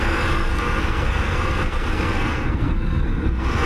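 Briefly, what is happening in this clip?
BMW R1200R's flat-twin engine running steadily while riding at road speed, mixed with wind rushing over the microphone.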